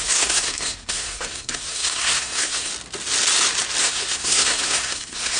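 Wrapping around a book being crinkled and torn open by hand, in several irregular crackling bursts.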